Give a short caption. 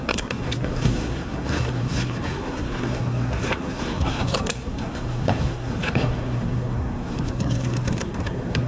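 Scissors cutting through a quilted block of cotton fabric, batting and stabilizer: a long run of irregular snips as the block is trimmed along its cut line, with a low steady hum underneath.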